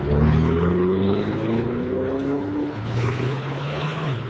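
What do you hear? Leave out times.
Mercedes-AMG GT R Pro's twin-turbo V8 with a Fi exhaust, revving and accelerating hard through several upshifts. The pitch climbs in repeated sweeps and drops back at each gear change.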